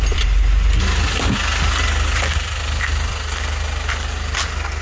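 Camper van's engine idling steadily, with a few light clicks over it.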